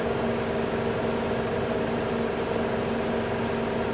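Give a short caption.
Melag Vacuclav 31B autoclave running a test cycle: a steady mechanical hum with several steady tones.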